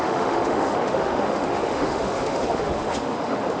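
Steady rushing of wind and choppy water around a small fishing boat, with no engine note.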